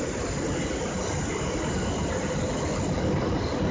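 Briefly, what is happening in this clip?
PE plastic film recycling machine running, a steady mechanical drone, while its conveyor belt feeds bubble-wrap film into the machine.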